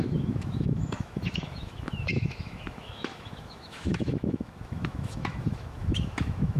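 Tennis ball struck on racket strings in a volley rally: a series of sharp pops, roughly one every second or so, the loudest about half a second in.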